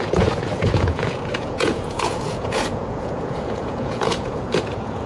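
Cured expanding spray-foam insulation and cardboard being snapped and torn off a foam archery target: a series of sharp cracks and crackles, the loudest about two seconds in.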